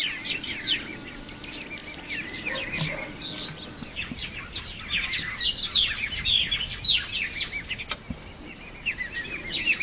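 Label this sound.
birds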